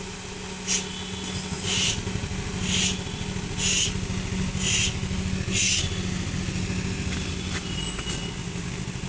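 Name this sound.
snake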